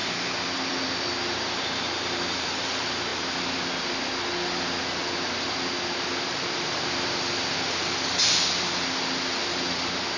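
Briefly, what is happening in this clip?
CAF-built São Paulo Metro H-series train standing at the platform with its doors open, its onboard equipment giving a steady hum over the station noise.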